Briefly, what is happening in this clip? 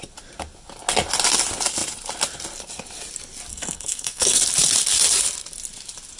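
Plastic shrink-wrap on a trading-card hobby box being cut with a serrated knife and pulled off, crinkling and tearing in irregular bursts. A few sharp knocks of the knife or box on the table.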